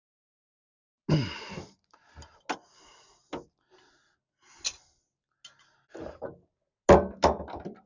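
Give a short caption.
Irregular metal knocks, clanks and scraping from tools forcing open the locked gas cap on a 1971 Chevy Vega's fuel filler.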